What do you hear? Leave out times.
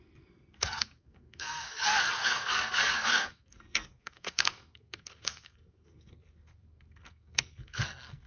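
Small cordless electric screwdriver driving an M3 screw into the plastic servo mount on the chassis.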